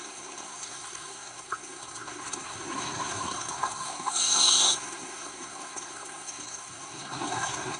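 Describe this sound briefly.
A scuba diver's regulator breathing underwater.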